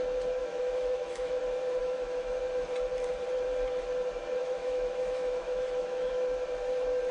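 Steady high-pitched whine of a running workshop machine motor, one unbroken tone with overtones, over a few faint light ticks from a tap being turned by hand in a tap wrench.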